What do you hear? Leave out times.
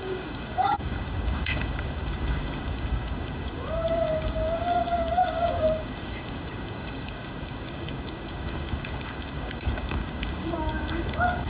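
Vintage Omega pocket watch ticking faintly, fast and even, with a couple of sharp clicks along the way.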